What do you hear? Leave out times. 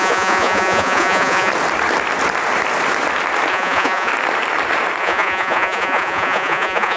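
An audience applauding.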